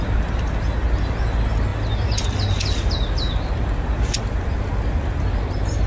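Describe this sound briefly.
Long-tailed tits calling.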